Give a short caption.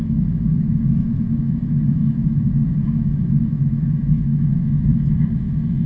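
A heavy truck's engine running steadily with a low, even drone.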